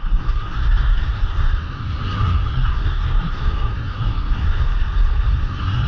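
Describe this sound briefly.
Wind rushing over the microphone of a camera moving fast downhill, a steady buffeting rumble, over a continuous hiss of snowboard edges carving groomed snow.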